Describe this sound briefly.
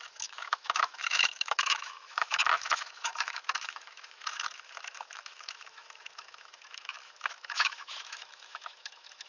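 Irregular clicks, knocks and rattles of a plastic RV fresh water pump and its wires being handled and worked into place by hand.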